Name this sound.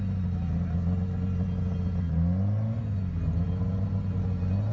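race car engine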